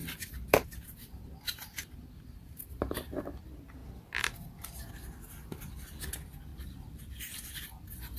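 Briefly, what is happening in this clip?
Small wooden puzzle pieces being handled and pressed together: irregular clicks and taps.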